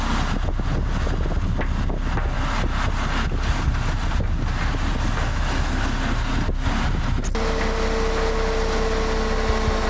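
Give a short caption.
Diesel engines of heavy-haul tractor trucks running as they pull a Cat 797F mining dump truck on modular trailers, a steady rumbling drone with wind noise.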